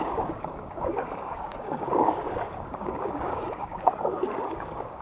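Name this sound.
canoe paddle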